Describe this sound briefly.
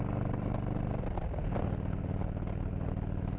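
Harley-Davidson touring motorcycle's V-twin engine running steadily at cruising speed, heard from the rider's seat over wind and road noise.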